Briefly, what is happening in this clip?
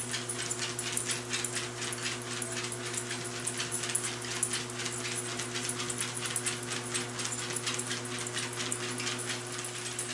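Motorised home treadmill running steadily with a basset hound walking on the belt: a constant motor hum with a fast, even clicking from the moving belt.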